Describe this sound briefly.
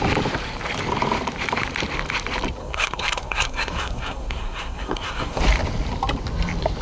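Scattered sharp clicks and knocks of fishing gear being handled on a kayak, over a steady low rumble.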